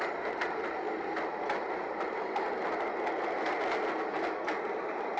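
New York City subway Q train pulling out of the station and passing close by: a loud, steady rolling rail noise with regular wheel clicks about three a second.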